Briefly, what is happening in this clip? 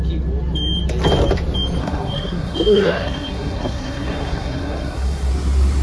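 Train passenger door opening after its button is pressed.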